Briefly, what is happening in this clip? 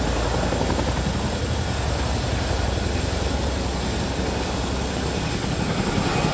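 RAF Chinook tandem-rotor helicopter lifting off and climbing away.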